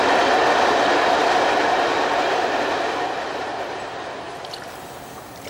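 A train running over a railway bridge: a steady rumble that fades away over the last few seconds as it passes.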